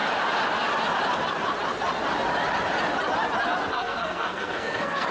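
Audience laughing, a dense wash of many people's laughter that swells up suddenly at the start and carries on.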